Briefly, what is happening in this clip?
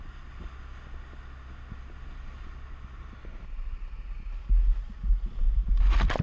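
Wind buffeting the camera microphone on the shore, with two louder gusts.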